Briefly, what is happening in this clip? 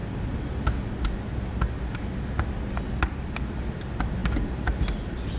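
Scattered light clicks and ticks of a hand tool and plastic trim being worked around the rear-view mirror mount on the windshield, over a steady low background hum.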